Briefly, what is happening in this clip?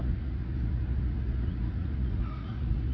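Hens clucking now and then, a few short calls scattered through, over a steady low hum.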